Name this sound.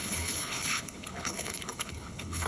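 cardboard box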